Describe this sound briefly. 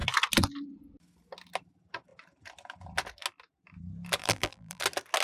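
Hard plastic toy vehicles cracking and snapping as a car tyre rolls over them: several bursts of sharp cracks, the loudest.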